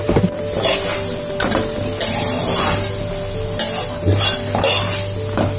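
A spoon stirring and scraping a frying mix of onion, ginger, garlic and green chili with ground spices in hot oil in a pan, with a light sizzle. About ten irregular scraping strokes.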